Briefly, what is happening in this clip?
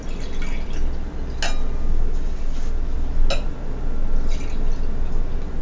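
Liquid dripping, a handful of separate drops.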